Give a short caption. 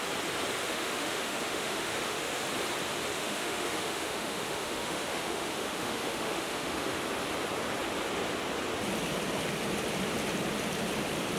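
Forest creek rushing and splashing over rocks in small cascades, a steady full roar of water.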